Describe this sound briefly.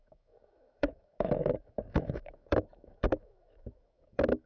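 Muffled underwater sound recorded by a submerged camera.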